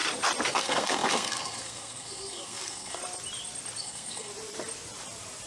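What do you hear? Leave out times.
A banana leaf rustling and crackling as it is handled at the plant.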